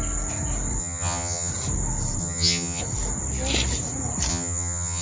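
Insects trilling in one steady, unbroken high-pitched tone, with a low rumble underneath.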